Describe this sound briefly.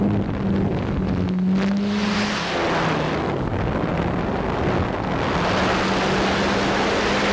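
DJI F550 hexacopter's six electric motors and propellers running with a steady hum, heard through the onboard camera with heavy wind rush on the microphone. The motors are working hard to hold position against strong high-altitude wind.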